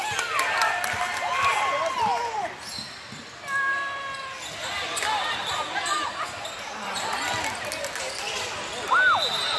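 A basketball bouncing on a hardwood gym floor during live play, with short squeaks from players' shoes, heard in the echo of a large gym.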